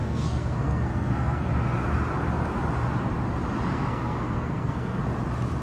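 Road traffic heard in the open: a steady low rumble with a vehicle going by, its noise swelling and fading through the middle.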